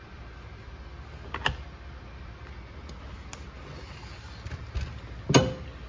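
A few light clicks and ticks of a chainsaw and its parts being handled, then a single heavier knock a little over four and a half seconds in as the saw body is set down on its side on a wooden workbench.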